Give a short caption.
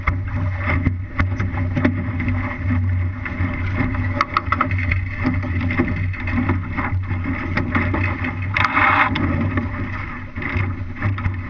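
Water rushing and slapping against the hull of an MC-Scow sailing through chop, with wind buffeting the microphone. It is a steady low rumble broken by frequent short slaps.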